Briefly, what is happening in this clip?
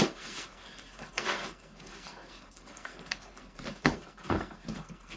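Scattered light knocks, scrapes and footsteps at irregular intervals, from a person walking, kneeling and handling an old van wall panel laid on a birch plywood sheet while tracing around it.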